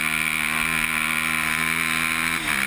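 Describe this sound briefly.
Can-Am ATV engine running hard at speed on a dirt track. Its pitch drops and climbs back several times as the throttle is eased off and reopened.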